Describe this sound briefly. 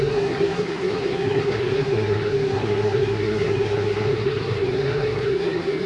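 Cabin noise of a small high-wing turboprop plane in cruise: engines and propellers running steadily, a loud, unchanging hum with one strong constant tone.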